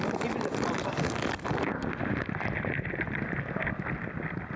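Water sloshing and the plastic bag knocking and rustling around a waterproof camera sealed in a bag of water as it is thrown about, with many short knocks. About one and a half seconds in, the hiss drops away and the sound turns duller.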